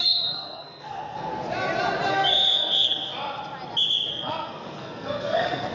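Referee's whistle blown three times in a large hall: a short blast right at the start, a longer one about two and a half seconds in, and a short one at four seconds. Shouting voices from the mat side fall between the blasts.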